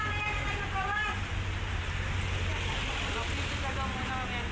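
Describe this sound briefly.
Busy shopping-mall ambience: a steady low hum and hiss of the crowded hall.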